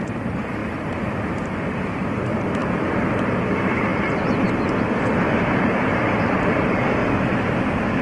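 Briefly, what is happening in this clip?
Freight train hauled by an electric locomotive passing at a distance.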